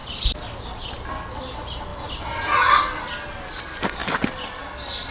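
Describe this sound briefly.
Domestic chickens clucking off and on, faint and scattered, with a few short calls from other birds among them.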